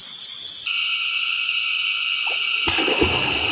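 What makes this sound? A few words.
insects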